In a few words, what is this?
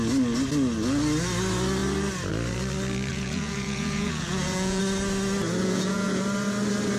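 dirt bike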